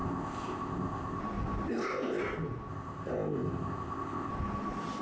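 A man coughs once about one and a half seconds in, with a shorter throat sound about a second later, over a steady room hum and a constant thin high-pitched tone.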